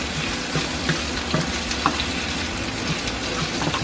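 Sliced red onions sizzling in a frying pan, with short scrapes and taps from a wooden spatula stirring them now and then.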